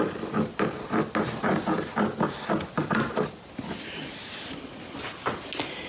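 Baking paper rustling and scratching as cut puff pastry triangles are moved about on a counter: a quick run of short scratchy rustles, then a softer sliding hiss about halfway, and a few light clicks near the end.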